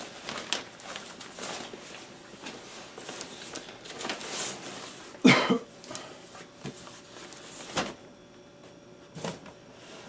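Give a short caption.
Rustling and knocking as a nylon tent bag and cardboard packaging are handled, in irregular bursts.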